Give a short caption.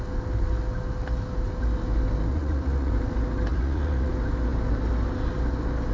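Car engine and tyre noise heard from inside the cabin while driving steadily in third gear. A continuous low rumble.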